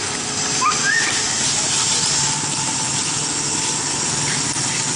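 Outdoor ambience with a steady high hum, broken by two short rising chirps about a second in.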